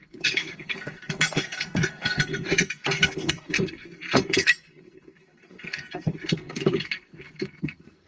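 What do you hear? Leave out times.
Heavy steel chain clinking and rattling in bursts as it is handled, with wooden boards knocking as they are laid across the rim of a plastic drum.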